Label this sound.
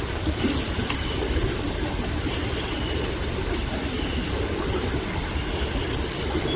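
crickets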